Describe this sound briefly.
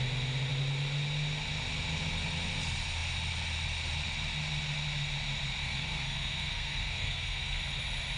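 Onboard sound of a turbocharged LS V8 race truck making a drag-strip pass under power.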